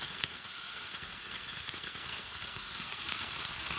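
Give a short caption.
Blue Fish firework fountain spraying sparks: a steady hissing rush dotted with fine crackles.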